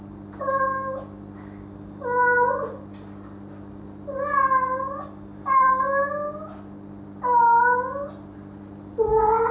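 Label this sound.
cat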